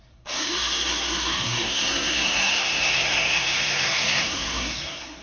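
Cordless Milwaukee pipe press tool running as it crimps a fitting on a washing machine valve. Its motor whine starts about half a second in and slowly drops in pitch under load for about four seconds, then winds down.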